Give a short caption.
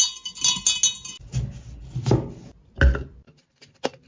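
Drink-making sounds.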